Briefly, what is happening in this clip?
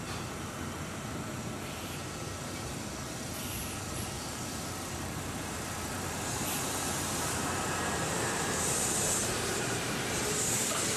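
Kintetsu electric commuter train running past close to the platform, wheels rumbling on the rails with high-pitched squeals and a motor whine rising in pitch before the sound drops away abruptly.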